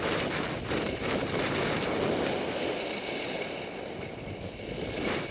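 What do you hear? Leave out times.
Wind rushing over a Contour HD action camera's microphone as a skier speeds down a groomed run.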